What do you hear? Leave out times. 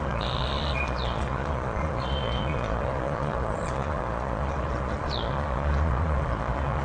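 Steady outdoor background noise with scattered short bird chirps and a few quick whistled glides.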